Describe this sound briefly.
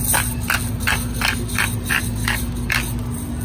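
Hand-twisted pepper mill grinding fresh black pepper.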